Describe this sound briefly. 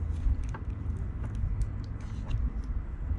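Vinyl electrical tape being wrapped around a bundle of power cables: scattered small crackles and clicks of tape and cable handling over a low rumble.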